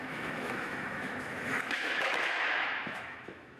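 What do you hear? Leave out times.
Skateboard wheels rolling on a smooth concrete floor.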